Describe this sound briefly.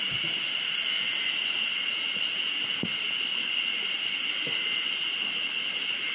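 A steady, high-pitched drone of insects, with a few faint knocks along the way.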